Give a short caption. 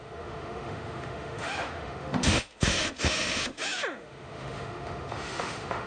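Hand work on an electric scooter: short runs of a cordless drill-driver and clatter of handled parts and screws.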